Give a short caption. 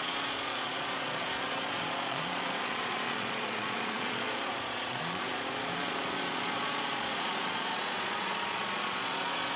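Two-stroke petrol carving chainsaws running and cutting into wood, the engine pitch rising and falling as the throttle is opened and eased off with each cut. More than one saw is heard at once.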